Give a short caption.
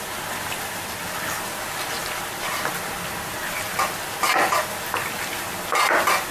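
A hand mixing raw chicken pieces with turmeric and chilli powder in a steel bowl: wet squelching and a few sharp scrapes and knocks against the bowl.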